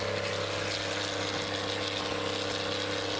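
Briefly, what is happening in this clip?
Diesel truck engine heard from inside the cab, running at steady revs under way.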